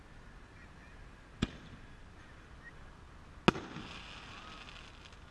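A 60-gram Pro Shell artillery firework: a sharp bang as it is launched from its mortar tube, then about two seconds later a louder bang as the shell bursts. A second or so of crackling hiss follows the burst.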